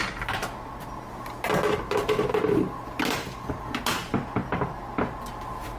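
Plastic snap-lock lid being set on a glass food-storage container and pressed down: a string of sharp plastic clicks and taps, densest around one and a half to two and a half seconds in, with a few single clicks after that.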